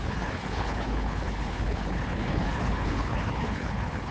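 Steady city street traffic noise: passing cars giving a continuous low, even hum and hiss.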